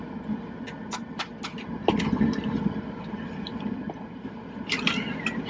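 Hands handling a mask: scattered light clicks and scrapes over a low steady hum.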